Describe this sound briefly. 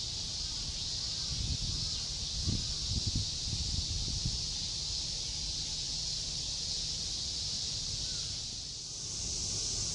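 Dense chorus of summer cicadas, a steady high sizzling buzz from many insects at once.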